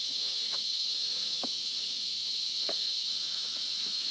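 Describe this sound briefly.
A steady, high-pitched chorus of insects that drones without a break. Faint scattered ticks and rustles of rope being handled close by sit underneath it.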